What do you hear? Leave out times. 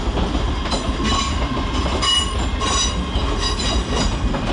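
ScotRail Class 385 electric multiple units arriving at a terminus platform, their wheels squealing in repeated high-pitched bursts over a low running rumble.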